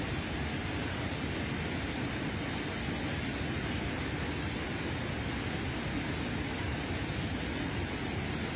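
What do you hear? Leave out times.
River waterfall and rapids rushing: a loud, steady wash of falling and churning water that does not let up.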